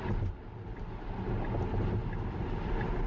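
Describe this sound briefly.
Road and tyre noise inside the cabin of an electric Tesla Model S cruising at freeway speed: a steady low rumble with no engine note.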